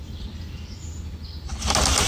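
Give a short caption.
LEGO Technic RC tracked vehicle driven by two LEGO XL motors, moving in short spurts.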